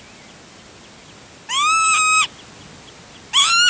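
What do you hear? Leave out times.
Northern lapwing calling.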